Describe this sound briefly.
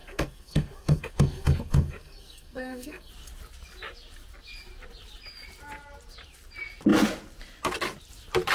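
A metal ladle knocking and scraping against a large metal cooking pot as a big batch of macaroni is stirred and scooped, in a series of sharp clanks.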